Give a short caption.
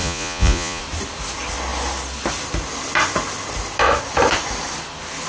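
Wooden rolling pin rolling out a thin sheet of dough on a countertop, with hands turning and smoothing the dough: faint rubbing and rolling broken by scattered light knocks.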